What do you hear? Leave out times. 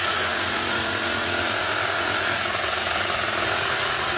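Ryobi One+ HP 18V brushless one-handed reciprocating saw cutting through treated 70x45 timber.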